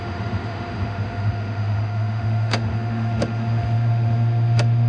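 Four sharp clicks at uneven intervals as the steering-column switch stalks of a 1985 Mazda T3500 are worked, over a steady low electrical hum with a thin constant whine.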